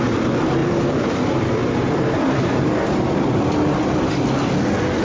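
Supermoto motorcycle engine running at a steady idle, heard from the bike itself with a steady rushing noise around it.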